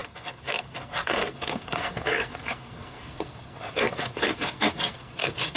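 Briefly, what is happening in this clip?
Scissors cutting through thin cereal-box cardboard.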